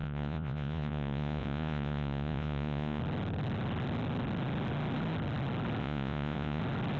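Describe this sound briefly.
Motorcycle engine running steadily at riding speed, heard from aboard the moving bike, with a constant rush of wind and road noise.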